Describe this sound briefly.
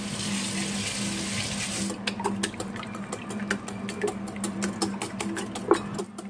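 A wire balloon whisk beating eggs in a glass bowl.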